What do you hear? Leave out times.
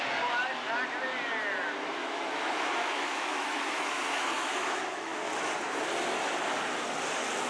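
A field of dirt-track modified race cars' V8 engines running hard around the oval.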